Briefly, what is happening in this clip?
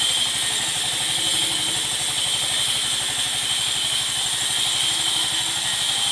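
Vertical band saw ripping a teak plank, making a high cutting noise over the steady drone of the motor driving the mill.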